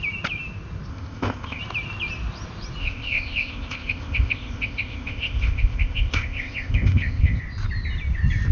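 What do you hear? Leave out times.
A small songbird singing.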